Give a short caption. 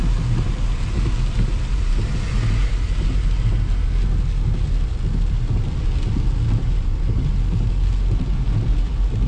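Car driving on a wet road in the rain, heard from inside the cabin: a steady low rumble of engine and tyres with the hiss of spray off the wet tarmac.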